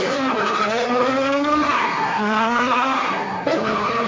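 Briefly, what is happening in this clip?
A car spinning its wheels: tyres squealing and the engine revving, its pitch rising and falling repeatedly.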